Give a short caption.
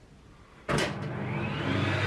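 A few light knocks.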